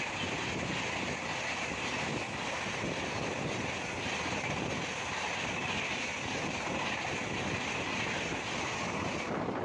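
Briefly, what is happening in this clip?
A Rajdhani Express of red LHB coaches passing at speed.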